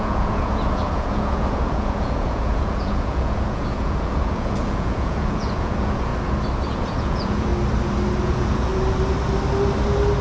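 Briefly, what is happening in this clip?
Steady rumble of passing road traffic at a busy urban street.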